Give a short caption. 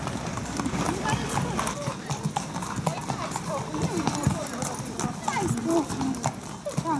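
Racehorses' hooves clip-clopping at a walk on a paved path, many steps one after another, with people talking in the background.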